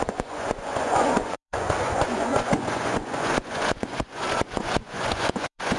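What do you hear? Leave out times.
Aerial fireworks bursting and crackling in a dense, continuous run of bangs and crackles, broken by three brief sudden gaps of silence.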